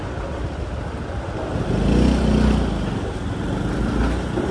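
Street traffic noise, with a motor vehicle's engine passing close and loudest about two to three seconds in.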